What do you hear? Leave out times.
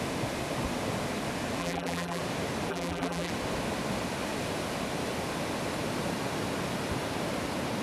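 Steady roar of ocean surf, waves breaking over a reef with whitewater washing toward the shore.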